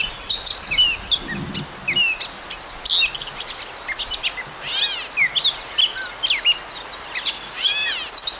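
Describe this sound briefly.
Gray catbird singing: a long, rambling run of varied short squeaky, chirping and slurred whistled notes, one after another with hardly a pause.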